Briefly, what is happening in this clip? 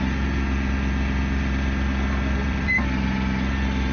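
Kubota B26 backhoe loader's diesel engine running steadily as the backhoe arm is worked.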